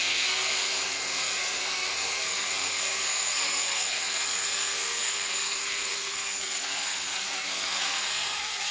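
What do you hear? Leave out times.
Align T-REX 450SE v2 electric RC helicopter spooling up.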